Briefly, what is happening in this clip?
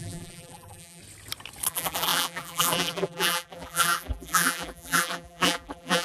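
Pickle brine trickling and dripping as the striped cucumber pieces are handled out of the jar.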